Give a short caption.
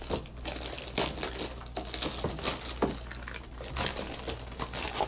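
Plastic wrapping and a plastic bag around a new mini keyboard controller crinkling and rustling as they are handled. The crackles come irregularly, with a few sharper clicks among them.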